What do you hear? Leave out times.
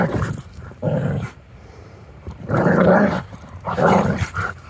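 Two dogs play-fighting, growling in repeated short bursts as they tug on a leash and wrestle; the growls are play, not aggression.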